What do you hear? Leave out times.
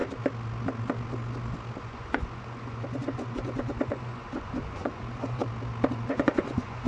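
Knife chopping red onions on a plastic cutting board: irregular runs of quick taps of the blade against the board, with brief pauses between runs. A low hum comes and goes underneath.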